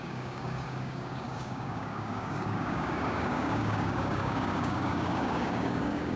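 Road traffic passing: a motor vehicle's engine and tyre noise swell about halfway through and ease off, with another engine coming up near the end.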